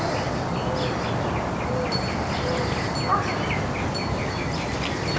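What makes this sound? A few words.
birds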